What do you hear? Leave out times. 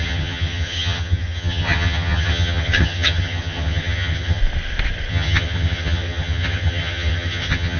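Fat bike rolling over a packed snow trail: a steady rumble of the wide tyres and the bike's frame.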